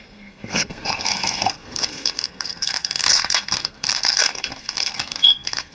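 Packaging crinkling and tearing in irregular bursts from about half a second in, as a can badge is taken from its wrapper, with a brief squeak near the end.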